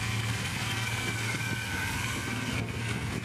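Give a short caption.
Auto-rickshaw engine running with a steady low drone while the vehicle drives through traffic, heard from inside the open cabin along with road and wind noise.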